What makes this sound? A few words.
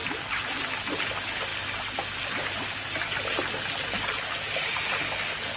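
eider duck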